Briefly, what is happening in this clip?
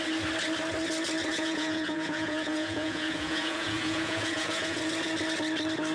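Rear-wheel-drive sedan spinning doughnuts: the engine is held at steady high revs while the rear tyres spin and screech against the tarmac. One steady pitch is held throughout.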